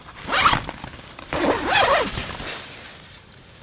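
Tent door zipper pulled open in two strokes: a short one about half a second in, then a longer one about a second later.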